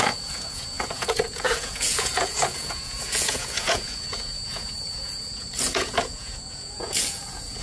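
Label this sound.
impacts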